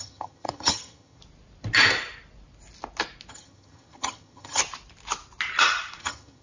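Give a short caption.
Hands working a plastic toy container and the foam clay inside it: irregular clicks as the plastic parts are pulled and twisted apart, and soft crackling and tearing as the beaded foam clay is pulled out and broken apart.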